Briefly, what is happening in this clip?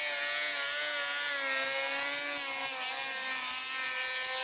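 Snowmobile engines running at high revs as the sleds skim across open water, their pitch rising and falling as the riders work the throttle and several engines overlap.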